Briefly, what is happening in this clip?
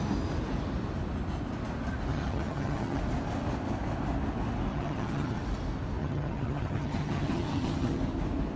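Freight train rolling past, a continuous rumble of steel wheels on rail.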